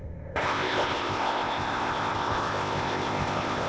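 After a brief quiet, muffled stretch, the steady noise of a train rolling slowly along the rails starts abruptly about half a second in and holds at an even level.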